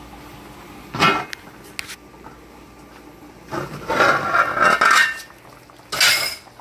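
A lid being handled on a large metal stew pot: a knock about half a second in, then clattering and scraping metal with a ringing tone as the lid comes off, and another short clatter near the end.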